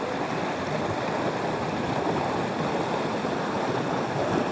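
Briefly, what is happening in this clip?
Steady rush of a flowing stream's water, with a few faint ticks.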